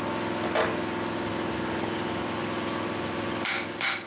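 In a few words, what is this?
hammer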